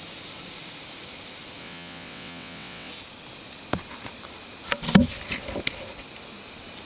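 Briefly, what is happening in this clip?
Long-handled spade chopping into hard soil.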